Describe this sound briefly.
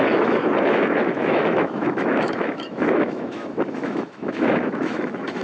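Wind buffeting the microphone in uneven gusts.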